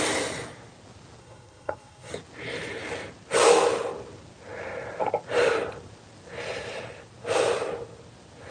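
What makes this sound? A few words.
breathing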